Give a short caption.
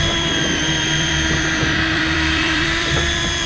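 Electric deep-drop fishing reel's motor whining steadily under heavy load as it strains to winch a big fish up from deep water.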